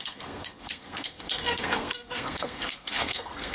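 Hand-held PVC pipe cutter being squeezed through a PVC pipe: a series of sharp clicks, about two or three a second, as the blade works through the pipe.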